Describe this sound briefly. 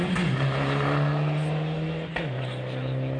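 Mitsubishi Lancer Evolution rally car's turbocharged four-cylinder engine coming up and passing at full throttle.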